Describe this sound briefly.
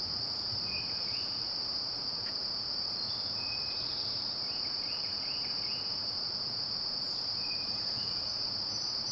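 Steady high-pitched drone of a summer insect chorus.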